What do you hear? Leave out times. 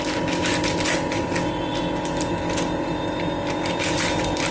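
Thin plastic sheet crinkling and crackling in irregular little clicks as a hand presses and spreads stuffed flatbread dough across it, over a steady background hum.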